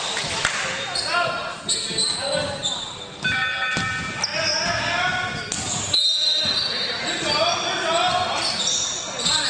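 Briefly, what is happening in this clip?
Indoor basketball game on a hardwood court: a ball bouncing and players' voices calling out, echoing in the large hall. A few short high whistle blasts.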